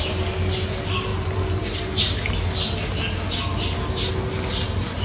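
Short, high, falling chirps, about two a second, over a steady low hum.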